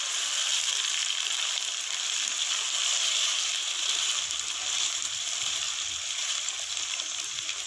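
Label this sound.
frying food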